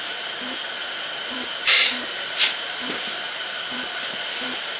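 A single sharp clank about two seconds in, followed by a softer knock, as the rake's hydraulic cylinder and hose fittings are handled.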